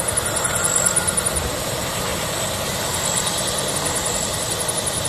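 Steady outdoor background hiss with a faint, rapid, high-pitched ticking that stops about one and a half seconds in and picks up again near the three-second mark.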